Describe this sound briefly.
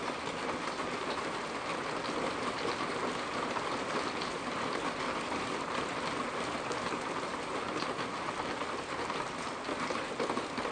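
Steady rain falling, with a dense patter of drops.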